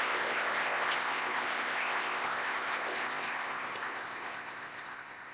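Large audience applauding steadily, the applause fading out over the last two seconds.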